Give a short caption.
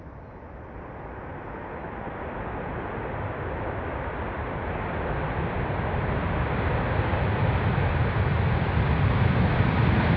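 Airbus A340-600's four Rolls-Royce Trent 500 turbofans rumbling as the airliner rolls out on the runway just after touchdown, growing steadily louder as it nears.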